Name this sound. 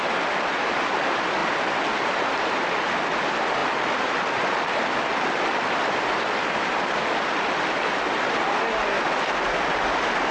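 stream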